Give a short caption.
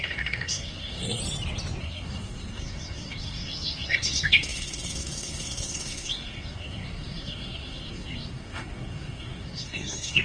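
Several songbirds singing and calling together.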